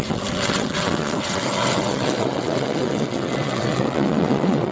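Zenith STOL light aircraft's engine and propeller running at full power through its takeoff run and lift-off, a steady loud drone.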